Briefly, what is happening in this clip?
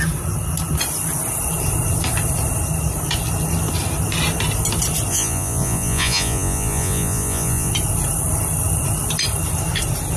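Scattered light clinks and taps of cutlery against dishes.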